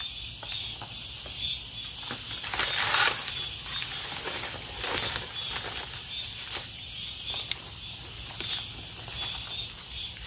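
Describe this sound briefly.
Dry potato starch being worked through a metal mesh sieve into a steel basin.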